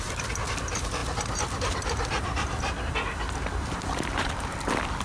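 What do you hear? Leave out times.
Kangal dogs panting faintly.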